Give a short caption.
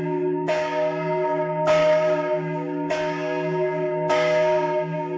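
Large E-flat church bell (the parish's biggest, recast by Capanni in 1952) swung high by hand on its rope and wheel.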